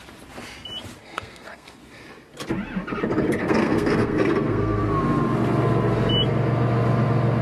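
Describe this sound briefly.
John Deere 8400 tractor's diesel engine cold-starting.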